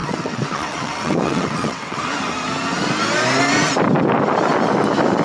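Honda motorcycle engine accelerating, its pitch rising steadily for about two seconds, then a louder rush of noise about three and a half seconds in. Wind buffets the phone's microphone throughout.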